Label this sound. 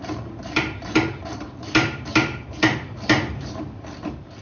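ratchet wrench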